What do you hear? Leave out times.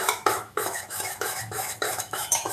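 Wire whisk beating cake batter in a stainless steel bowl, its wires clinking and scraping against the sides.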